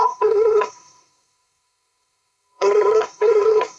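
Telephone ringback tone on an outgoing call: a double ring, two short buzzes close together, repeating about every three seconds, heard twice. A short three-note rising beep sounds over the first ring.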